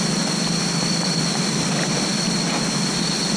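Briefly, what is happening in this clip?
Night insect chorus, a steady high trill, over a low steady hum.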